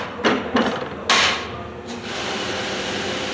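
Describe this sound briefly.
Fabric bias-cutting machine.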